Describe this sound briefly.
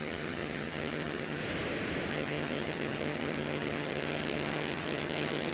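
Ocean waves breaking and washing over a rocky shore.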